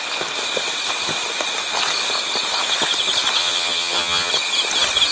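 A chorus of insects chirping, with steady high trills. A faster pulsing chirp grows stronger about halfway through. Faint footstep scuffs are heard now and then.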